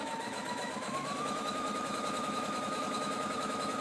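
Electric sewing machine running a zigzag applique test stitch at a steady speed. The motor's whine rises slightly about a second in and then holds, over the rapid, even ticking of the needle.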